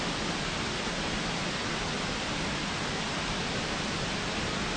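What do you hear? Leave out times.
Steady, even hiss with no distinct events, like a camera microphone's own noise.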